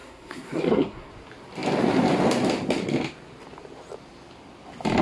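A bicycle pump's nozzle being handled and fitted onto the air valve of a suspension fork: three bursts of rustling, sliding noise, a short one about a second in, a longer one of about a second and a half after that, and another short one near the end.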